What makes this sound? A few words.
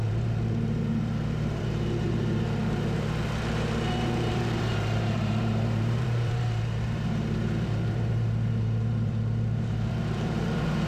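lawn mower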